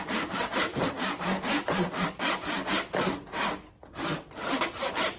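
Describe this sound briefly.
Hand backsaw cutting walnut against a sawing guide.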